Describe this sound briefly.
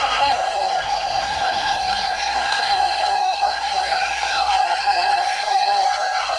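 Fire engine sirens wailing on an emergency run.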